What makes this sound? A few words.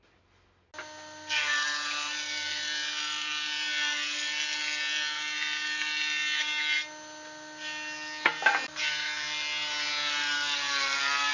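jointer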